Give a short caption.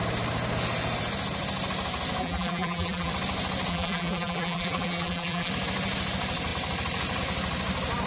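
Homemade circular sawmill running: its stationary engine holds a steady drone while the blade rips a log lengthwise.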